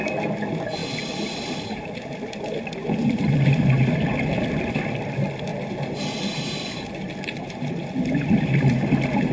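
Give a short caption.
Scuba diver breathing through a regulator underwater.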